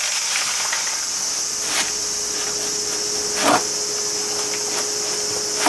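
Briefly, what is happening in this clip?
Steady high-pitched insect chorus, like crickets chirping at night, with a faint steady hum beneath it. A few soft knocks and scuffs cut through.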